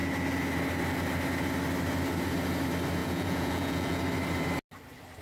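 Electric water pump running at a pump house with a steady, even hum, which stops abruptly near the end.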